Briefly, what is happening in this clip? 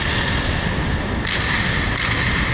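Honour guards' boots marching in step on a hard polished floor.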